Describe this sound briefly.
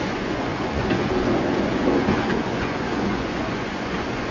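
Steady low background rumble.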